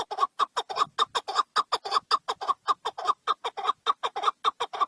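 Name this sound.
partridge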